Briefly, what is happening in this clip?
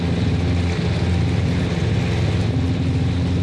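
Sea-Doo personal watercraft's engine and jet drive running steadily at cruising speed, with water spraying off the hull.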